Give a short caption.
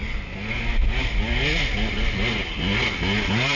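Dirt bike engines revving up and down again and again under load on a steep, slippery hill climb.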